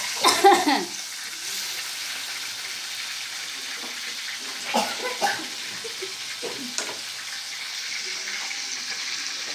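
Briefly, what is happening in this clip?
Chili sambal sizzling steadily as it fries in oil in a nonstick frying pan, stirred with a wooden spatula.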